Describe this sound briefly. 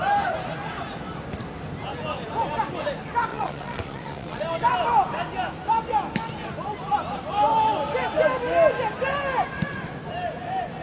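Footballers and coaches shouting to each other across an open football pitch in short, scattered calls.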